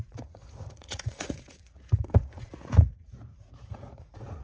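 Plastic shrink wrap crinkling and tearing as it is pulled off a cardboard trading-card box, with irregular crackles and handling knocks. A louder knock comes about three seconds in, as the box is handled against the table.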